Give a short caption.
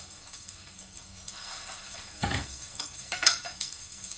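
Pancake batter faintly sizzling in a frying pan over low heat.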